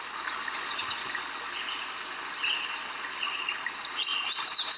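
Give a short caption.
Songbirds singing.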